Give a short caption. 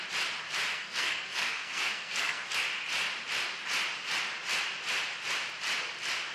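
Concert-hall audience applauding.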